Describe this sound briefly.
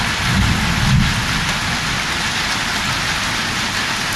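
Steady rain falling, an even hiss.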